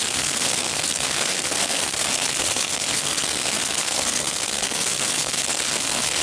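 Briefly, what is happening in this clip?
Ground firework fountains spraying sparks.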